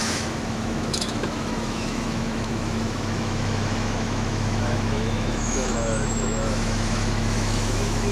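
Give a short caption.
Bus engine running steadily under way, with continuous road and traffic noise, heard from the upper deck of a double-decker bus.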